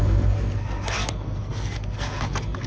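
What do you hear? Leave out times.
Handling noise from ingredients and a cardboard egg carton being picked up.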